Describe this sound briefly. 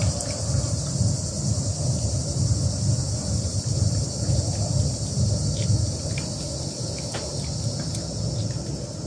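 Steady high-pitched chorus of insects in the yard, with a low background rumble beneath it.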